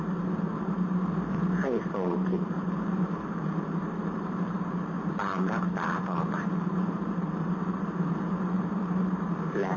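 A man's voice speaking in a few short phrases separated by pauses, over a steady low hum and hiss that runs throughout.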